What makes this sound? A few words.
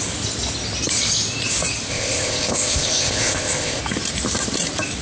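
dough mixing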